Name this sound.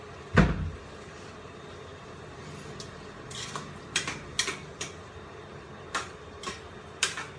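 cooking pot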